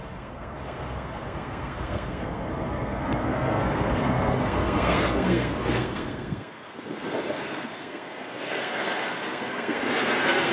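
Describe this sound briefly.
EP20 electric locomotive and its double-deck passenger coaches passing at speed.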